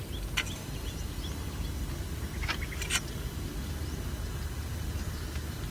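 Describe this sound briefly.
Wind buffeting the microphone at the water's edge, a steady low rumble.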